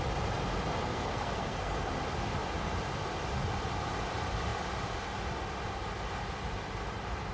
Sec., Huhai Rd., Zhongshan Dist., Keelung City - On the coast
sound of the waves, Rocky, On the coast, Traffic Sound, Thunder
Zoom H2n MS+XY +Sptial Audio